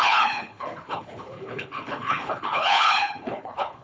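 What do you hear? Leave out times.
Several roosters crowing loudly, one call after another and overlapping, with clucking between; the birds are of the Indonesian pelung, Bangkok and ketawa (laughing-chicken) breeds.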